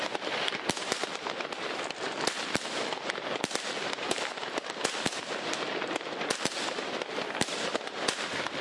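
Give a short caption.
Vulcan Stingray 25-shot fireworks cake firing: many sharp bangs of shots and bursts over a continuous dense crackle.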